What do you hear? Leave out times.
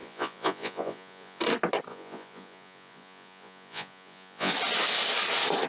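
A pack of wooden pencils being handled and pulled open: scattered light taps and clicks.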